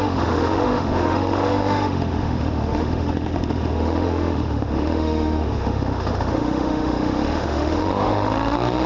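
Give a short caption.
ATC three-wheeler's engine heard close up from the rider's seat, running hard and revving up and falling back repeatedly as the throttle is worked through the corners.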